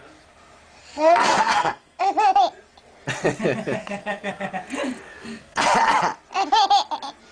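An adult makes fake coughing noises a few times, and an infant answers each with short, high-pitched giggles.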